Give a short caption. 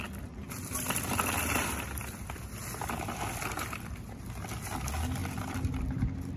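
Bags of ice poured into a plastic cooler full of bottled water and cans.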